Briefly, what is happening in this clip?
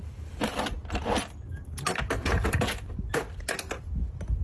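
Farrier's shoe pullers prying a horseshoe off a horse's hoof: irregular metallic clicks, clinks and scrapes as the nails are levered out, with a few duller thumps.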